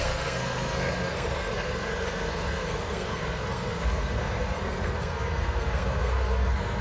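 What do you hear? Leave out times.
A Dodge Journey SUV's engine running at low speed as it slowly reverses away up a gravel driveway, with a steady low rumble and the noise of its tyres on the gravel.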